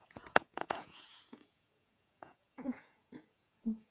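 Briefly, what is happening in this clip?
Scattered clicks and rustling from a phone being handled close up.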